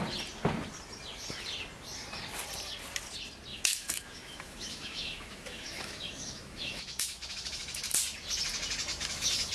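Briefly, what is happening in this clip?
Small birds chirping and calling.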